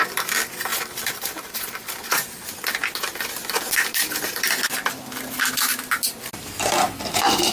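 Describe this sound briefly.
Thin plastic soda bottles being handled and pressed neck-first into holes in a wooden board: irregular crinkling, crackling and clicking of the plastic.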